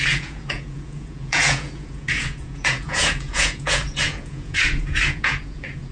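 Plastic dough scraper scraping sticky bread dough from the inside of a plastic mixing bowl: a quick, irregular series of short scrapes, about a dozen.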